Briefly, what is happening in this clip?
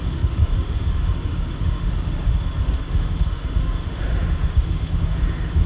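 Outdoor ambience of insects trilling in a high, fine pulsing band that swells and fades, over a steady low rumble.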